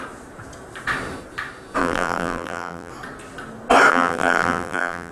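A person coughing several times, with the loudest coughs, a pair, about three and a half seconds in.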